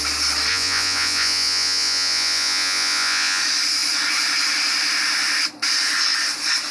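Compressed-air blow gun hissing steadily as it blasts air over a metal automatic transmission part to clear it of washing solvent, cutting out briefly about five and a half seconds in.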